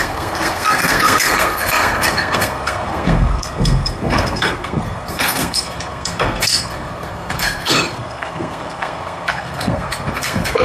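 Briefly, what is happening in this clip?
Irregular metallic clanks, clicks and knocks as an old vertical frame saw is set up by hand with bars and tools, the saw not running.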